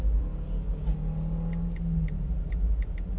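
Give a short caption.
Car idling at a standstill, heard from inside the cabin.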